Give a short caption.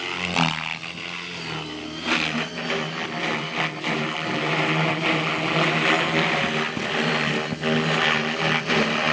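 Align T-Rex 600E Pro electric RC helicopter in flight: its rotor and motor give a steady pitched drone that keeps sliding up and down as it climbs, turns and passes.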